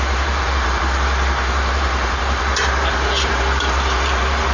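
Fishing boat's engine running with a steady low hum, with a few clinks of a steel ladle against steel pots about two and a half to three and a half seconds in.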